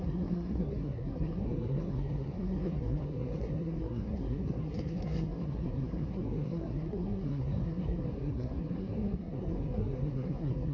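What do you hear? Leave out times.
Airbus A320 cabin noise on the ground with the engines at idle: a steady hum with a few even tones, and an occasional faint click.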